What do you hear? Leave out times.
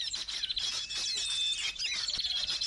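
Bird-lure recording of sooty-headed bulbuls calling noisily and agitatedly, mixed with a dense chatter of small birds: many overlapping chirps and quick notes.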